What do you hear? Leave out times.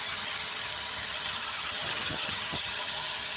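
Sawmill band resaw running as white meranti planks are fed through it and ripped into boards, with a steady mechanical whine and rattle.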